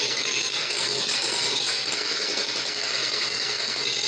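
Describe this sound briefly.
Electric hand mixer running steadily, its beaters whipping eggs in a bowl while sugar is added gradually for a génoise sponge batter.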